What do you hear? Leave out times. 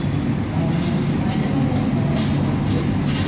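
Steady low rumble of an indoor wrestling training hall, with indistinct voices and faint scuffling of wrestlers grappling on the mats.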